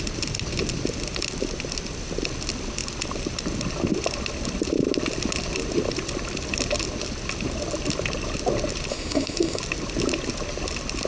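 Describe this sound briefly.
Underwater coral reef soundscape: a steady crackle of scattered sharp clicks, typical of snapping shrimp.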